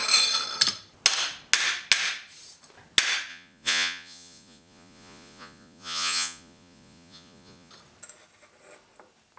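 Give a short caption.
Metal bike tools and headset parts clinking and scraping as a headset is fitted into a bicycle frame's head tube.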